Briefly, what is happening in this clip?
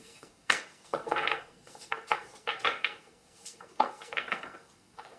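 A deck of tarot cards being shuffled by hand: a run of irregular papery slaps and flicks, with a few short rustling stretches.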